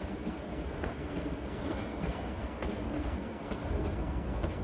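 Twin Cummins NTA-855-L4 inline-six diesels of a GE 80-ton center-cab switcher working hard, pulling up a grade. Under the steady engine rumble, wheels click over the track.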